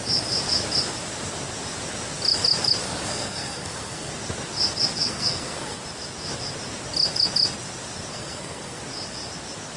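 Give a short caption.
Insect chirping.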